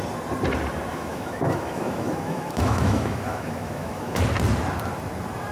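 Aerial fireworks shells bursting: a series of deep booms about a second apart, each followed by a rolling rumble, the loudest about halfway through.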